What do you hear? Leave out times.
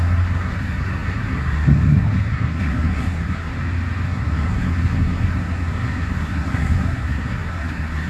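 Mercedes-Benz OM936LA six-cylinder diesel of an O500U city bus with Voith DIWA.6 automatic gearbox, running steadily under load as the bus drives uphill, heard from inside the passenger cabin.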